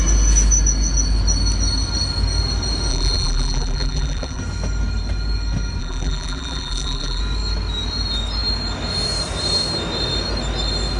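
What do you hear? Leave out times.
Train rolling past, its steel wheels squealing against the rails in high, wavering tones over a deep rumble.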